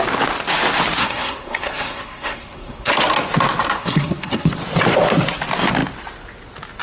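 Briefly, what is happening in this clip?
Irregular rustling and scraping with a few light knocks.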